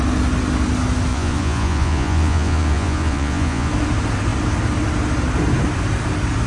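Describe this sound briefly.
Tour boat's engine running steadily, a low drone with a hum over a broad wash of noise.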